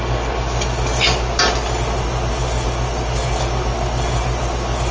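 Thin sawn wooden marquetry pieces clicking against each other as they are handled and fitted together by hand, two sharp clicks a little over a second in and a few faint ticks after, over a steady low hum.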